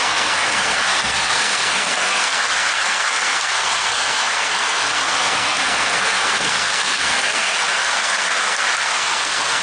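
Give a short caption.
Lionel O-gauge toy train running steadily around a loop of tubular three-rail track: a continuous mechanical whir and rattle from its motor, gears and wheels.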